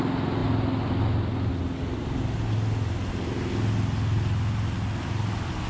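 A steady low mechanical hum, swelling and easing a little every second or so, over a rushing background noise.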